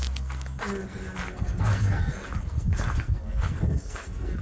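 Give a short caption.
Footsteps on a gravel path: a long run of uneven steps.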